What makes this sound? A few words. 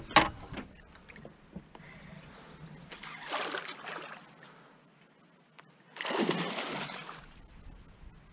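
fish splashing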